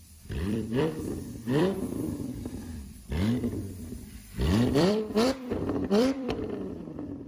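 Porsche 981 Cayman GT4's 3.8-litre flat-six, running through catless headers and a valvetronic titanium exhaust, revved while stationary in a series of sharp throttle blips, some in quick pairs and triples. Each rev rises fast and drops back, with a few sharp cracks between the later blips, and the last one dies away slowly.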